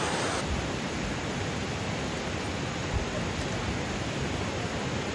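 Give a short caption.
Steady rushing of a creek, an even hiss of flowing water.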